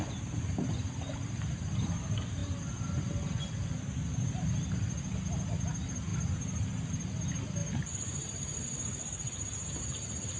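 Chorus of insects making a steady, high-pitched pulsing trill, with another insect joining in more loudly about seven and a half seconds in, over a low steady rumble.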